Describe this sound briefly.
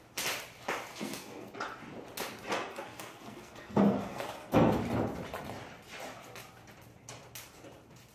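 Irregular knocking, clattering and thuds of drywall-hanging work, with a few heavier thuds spread through.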